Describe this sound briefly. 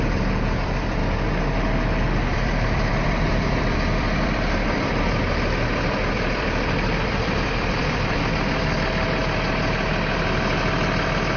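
Diesel engine of a 1998 M1078 LMTV cargo truck, a Caterpillar 3116 six-cylinder, idling steadily.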